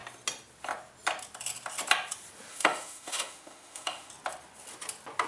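Irregular metal-on-metal clicks and clinks, a few a second, as a loosened bolt on an ATV's rear axle carrier is turned by hand.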